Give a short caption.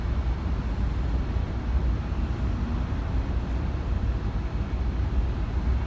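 Steady low rumble and hum of a Keikyu 1000-series electric train standing at a covered station platform, with a thin, steady high-pitched whine throughout.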